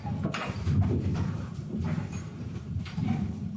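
Forging manipulator running with a low, uneven machinery rumble and a few knocks as its tongs move a glowing hot billet on the anvil.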